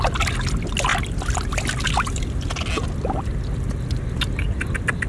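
Hands splashing and groping in shallow muddy water in a small pit, with drips and plops of water. Near the end comes a quicker run of splashes as a snakehead fish is lifted out dripping.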